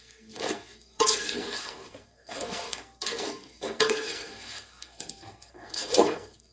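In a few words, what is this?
ladle and pot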